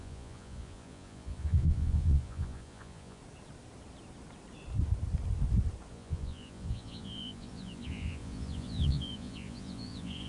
SeaM (Studio fuer elektroakustische Musik) klangorte - suedWestPunkt